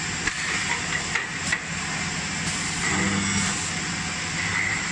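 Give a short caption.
MZ9312B CNC double-end wood drilling machine running: a steady motor hum with drill bits boring into timber, broken by frequent short knocks and brief hisses of air as the pressing device clamps and releases the workpiece.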